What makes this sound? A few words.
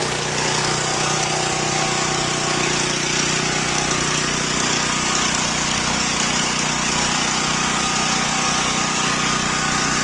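generator engine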